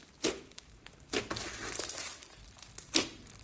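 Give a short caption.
Hands squishing, stretching and pressing clear slime packed with glitter and floam beads.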